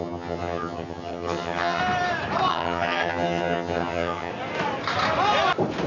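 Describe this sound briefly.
Indistinct voices talking in a bowling alley, with a few scattered knocks and thuds.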